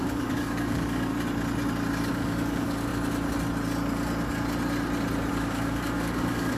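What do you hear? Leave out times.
Compact loader tractor's engine running steadily as the tractor drives along, heard from the operator's seat.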